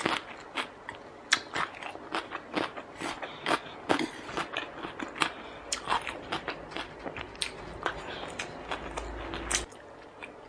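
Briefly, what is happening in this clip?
Close-miked chewing.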